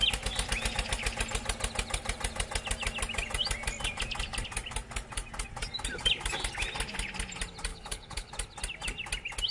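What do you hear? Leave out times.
Mini toy tractor running and driving a homemade juicer by a rubber-band belt: a steady, engine-like sound with a rapid, even pulse.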